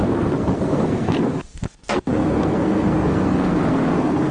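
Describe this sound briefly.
Loud, steady rumbling outdoor noise on a camcorder's microphone.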